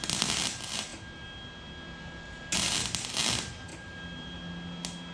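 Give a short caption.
Arc welder laying two tack welds on exhaust tubing.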